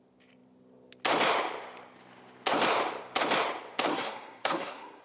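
Beretta M9A4 9 mm pistol fired six times. The first shot comes about a second in, then five more at a steady pace of roughly one every two-thirds of a second, each with a short echoing tail.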